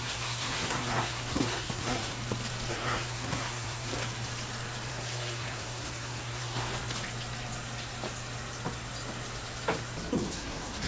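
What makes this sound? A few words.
machinery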